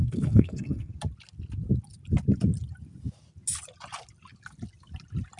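Sea water sloshing and splashing around a small boat in uneven bursts, with a short hiss about three and a half seconds in.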